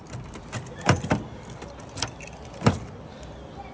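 A few sharp clicks and knocks: a pair about a second in and the loudest near three seconds, from a car's door handle and latch being worked as the door is opened.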